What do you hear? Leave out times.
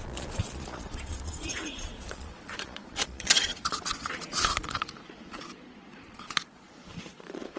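A cloth sack rustling and crunching as it is gripped and handled, a run of short irregular crackles and scrapes.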